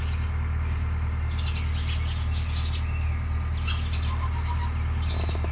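Small birds chirping on and off over a steady low rumble, with a short run of clicks about five seconds in.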